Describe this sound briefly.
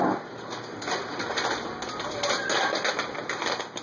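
Slotted wooden spatula stirring rigatoni in a stainless steel pan: irregular scrapes and taps of wood against the metal as the pasta is tossed with raw egg yolks off the heat to make a creamy sauce.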